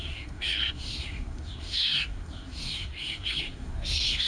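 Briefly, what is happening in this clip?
A feeding flock of European starlings calling.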